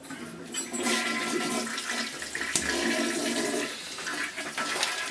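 Toilet flushing: a rush of water that starts about half a second in and keeps going.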